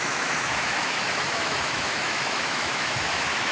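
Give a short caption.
Rocky mountain stream rushing steadily over boulders and small cascades.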